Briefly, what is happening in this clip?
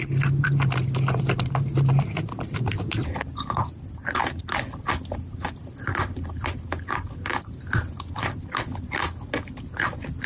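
Close-up chewing of crunchy chalk coated in wet clay paste.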